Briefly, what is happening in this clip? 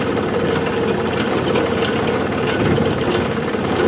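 Tractor engine and tractor-driven potato harvester running steadily, with a fast, even mechanical clatter.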